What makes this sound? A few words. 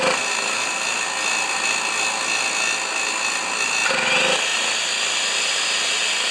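generator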